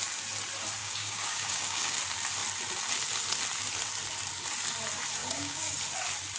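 Brinjal pieces frying in oil in a pan with a steady sizzle as a spatula stirs the masala paste through them. There is one sharp knock just after the start.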